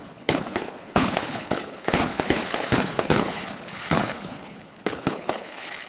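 Fireworks going off: an uneven run of sharp bangs and pops, some close together in quick clusters, each trailing off into crackle.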